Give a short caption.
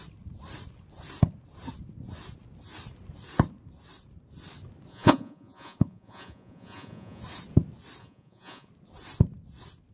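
Pulse jet being readied to start.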